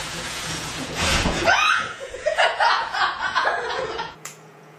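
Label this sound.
metronome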